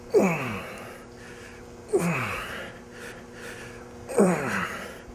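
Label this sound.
breathing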